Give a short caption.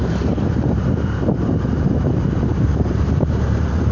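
Motorcycle riding along at speed: steady engine and road drone with wind buffeting the microphone.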